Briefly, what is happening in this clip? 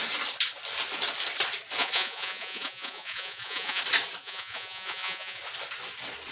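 A cardboard cookie box being opened with a few scattered knocks and taps.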